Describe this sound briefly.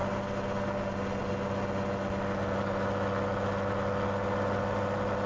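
Ferrari GTC4Lusso's V12 running at a steady cruise through its Capristo exhaust, with tyre and road noise; the engine note shifts slightly a few times.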